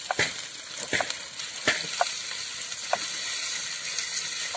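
Pieces of meat sizzling in a saç pan, a shallow sheet-iron pan, over a wood fire: a steady frying hiss while a flat spatula stirs the meat. A few sharp clicks and pops come in the first three seconds, then the sizzle runs evenly.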